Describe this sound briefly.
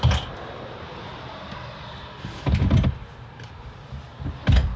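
Handling noise from a phone being set down: a series of knocks and thumps with rubbing and scraping against a hard surface.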